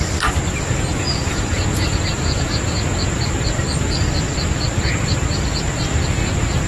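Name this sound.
fishing rod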